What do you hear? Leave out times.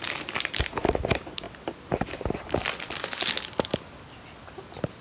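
A paper padded envelope and plastic packaging crinkling and rustling as items are pulled out by hand. It comes in several bursts.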